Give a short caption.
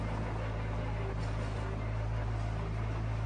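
Komatsu D20P bulldozer's diesel engine running steadily.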